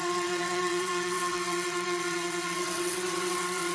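DJI Mavic Mini drone hovering in place, its four propellers and motors giving a steady whine with several constant pitches. The motors have motor caps fitted and are running evenly, with no vibration.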